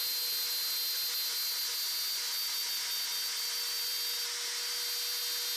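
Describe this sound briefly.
Router spindle on a homemade CNC router running at speed while its small bit mills a groove in a plastic sheet. It gives a steady high-pitched whine over a hiss of cutting, with only brief small dips in the whine.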